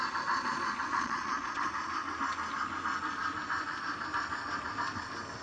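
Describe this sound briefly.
00 gauge model of an Ivatt 2-6-2 tank locomotive running with an autocoach: a steady hiss over a low rumble from the wheels on the track.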